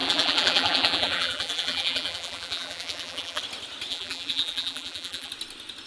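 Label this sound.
water splashing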